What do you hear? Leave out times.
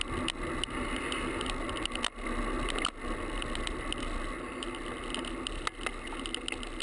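Vibration buzz and rattle of a handlebar-mounted GoPro camera tied on loosely with a shoelace, steady and loud as the road bike rolls along the pavement.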